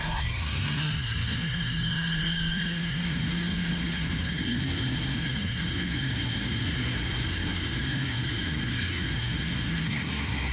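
Ryobi string trimmer spinning up to speed with a rising whine, running at a steady high whine, then slowing with a falling pitch near the end.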